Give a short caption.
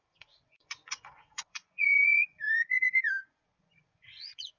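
Female white-rumped shama calling.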